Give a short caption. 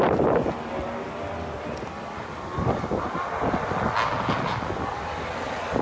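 Engines of vehicles accelerating on a nearby road.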